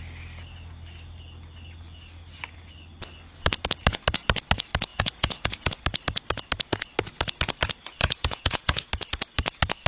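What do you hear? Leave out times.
A pestle pounds in a mortar, as for papaya salad.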